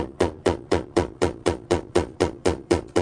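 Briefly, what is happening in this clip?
Hammer striking the metal steering linkage of a Yamaha 85 HP outboard to knock the seized drag link free of the steering arm.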